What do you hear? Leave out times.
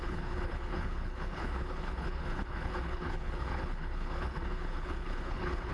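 Steady running noise of a vehicle on the move, with heavy wind rumble on the action camera's microphone and a constant hum, holding level without change.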